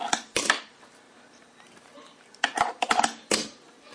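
Sharp clicks and clacks of small hard objects knocking on a metal box: a few near the start, then a quick run of them about two and a half seconds in.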